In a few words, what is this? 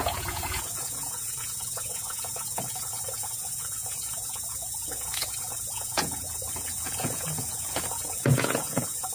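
water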